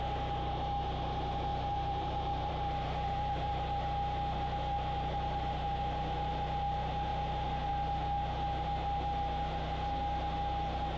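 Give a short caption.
Portable sawmill running steadily, an unchanging engine drone with a constant high whine over it.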